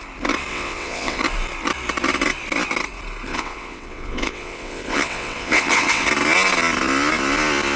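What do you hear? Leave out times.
Two-stroke dirt bike engine revving up and down under the rider's throttle on a rough trail, its pitch falling and rising repeatedly.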